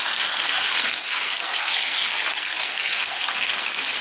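Water poured steadily from a plastic bucket into an engine-driven water pump, priming the pump before it is started.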